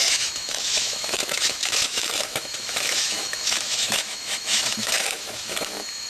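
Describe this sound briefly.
Paper rustling and crinkling by hand as square sheets are folded and creased into origami Sonobe units: irregular soft swishes and sharper crackles.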